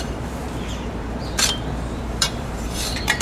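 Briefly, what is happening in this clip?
Metal hand tools clinking and tapping irregularly against the compressor's copper pipe fittings as a wrench is worked on them.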